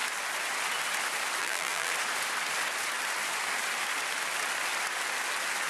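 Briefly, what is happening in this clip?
Audience applauding steadily, a long unbroken ovation.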